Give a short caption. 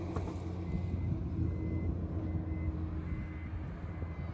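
Toyota Fortuner's power tailgate opening by remote from the smart key.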